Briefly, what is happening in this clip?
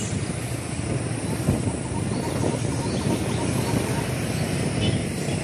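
Wind buffeting a handheld microphone on a moving motorcycle, with the bike's engine and road noise mixed in as a steady rush.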